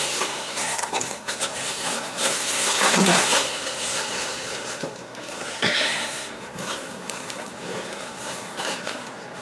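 Crinkling and rustling of foam-sheet and paper packing material being handled inside a cardboard box, with scattered light knocks and a louder burst about three seconds in.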